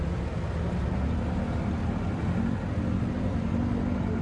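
Lada Niva's engine running steadily at low revs as the car creeps over a log obstacle in low gear, the pitch wavering slightly.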